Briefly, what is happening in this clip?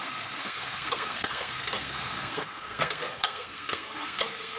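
Crispy pork and Chinese kale sizzling in a hot steel wok as they are stir-fried.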